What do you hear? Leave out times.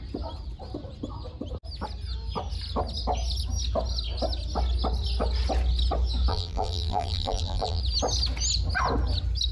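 Native country (nati koli) hen clucking over and over while her newly hatched chicks peep in rapid high chirps.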